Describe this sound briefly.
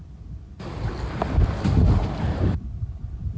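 Wind buffeting the microphone in an uneven, gusty low rumble.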